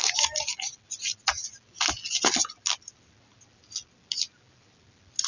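Baseball cards and a thin clear plastic card sleeve being handled: scattered soft crinkles and clicks, the loudest about half a second in, with a few sharper clicks around the middle.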